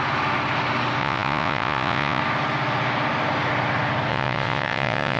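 Several Southern Pacific diesel-electric locomotives heading a freight train, their engines working hard with a loud, steady drone.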